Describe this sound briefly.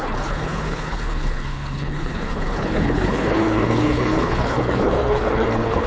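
Motorcycle engine heard from the saddle: its pitch rises and falls a few times early on.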